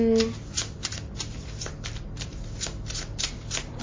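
A deck of tarot cards being shuffled by hand: a run of short, crisp card slaps, about three or four a second.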